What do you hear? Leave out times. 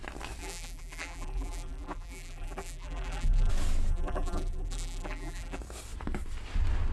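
Hands squeezing and crushing clumps of packed baking soda, a continuous dry crunching and crackling of the powder.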